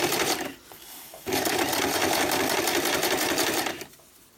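Domestic electric sewing machine running quietly in straight stitch through voile curtain fabric, with a fast even rhythm of stitches. It stops briefly about a second in, starts again, and stops once more near the end.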